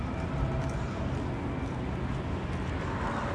Soundscapes > Urban
outside-walking-metro
Outdoor walking ambience with metro, car, and people background noises.
ambiance, ambient, background, metro, walking